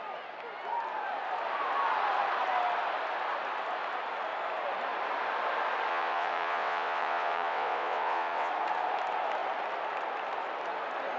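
Football stadium crowd noise: a dense wash of many voices that swells about half a second in and then holds steady.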